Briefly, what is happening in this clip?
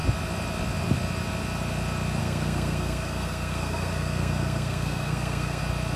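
Outdoor central air-conditioner condenser unit running: a steady hum from its compressor and condenser fan, with a faint steady high whine.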